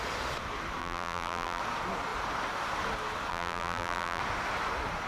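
Boeing 747-400 freighter jet engines running on the ground, a loud, steady, even rush of noise.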